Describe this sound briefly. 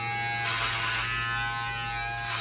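Electric hair clippers running with a steady buzz, the tone wavering briefly a few times.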